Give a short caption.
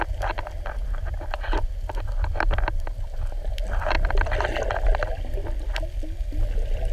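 Muffled underwater sound heard through an action camera's waterproof housing: a steady low rumble of water.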